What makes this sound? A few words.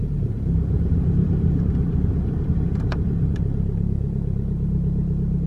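diesel engine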